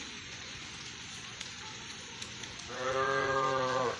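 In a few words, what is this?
cow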